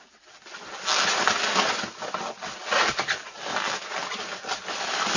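Plastic bubble wrap crinkling and rustling in uneven surges as it is handled and the wrapped box is turned over.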